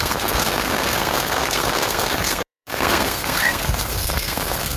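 Heavy, torrential rain pouring down steadily. The sound drops out completely for a moment about two and a half seconds in.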